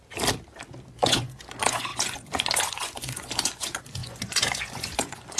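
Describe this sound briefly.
Pale blue slime mixed with white foam beads being kneaded, squeezed and poked by hand.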